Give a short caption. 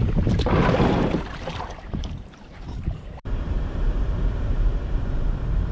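Strong wind buffeting the microphone, with water splashing around a kayak as it is paddled.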